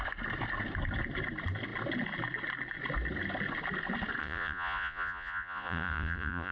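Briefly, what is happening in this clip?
Underwater sound of a swimming pool picked up by a submerged action camera: muffled, steady water noise with a high hum, with low gurgles and thumps from swimmers moving and bubbles rising.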